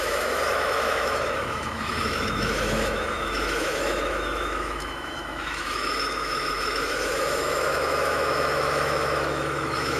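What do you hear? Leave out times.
Radio-controlled model CAT 963B track loader working dirt.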